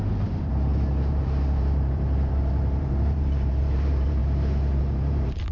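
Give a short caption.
Fishing boat's engine running loud and steady as the boat gets under way.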